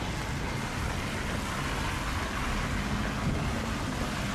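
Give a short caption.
Steady rain falling on wet pavement, a continuous hiss.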